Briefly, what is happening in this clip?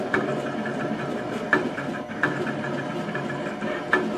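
15-inch portable stencil-cutting plotter cutting sandblast rubber stencil material: its motors whine steadily in several tones as the head and rollers move.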